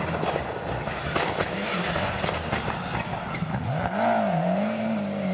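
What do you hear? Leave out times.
Rally cars driven flat out on a stage. The first accelerates away with its engine note climbing through gear changes.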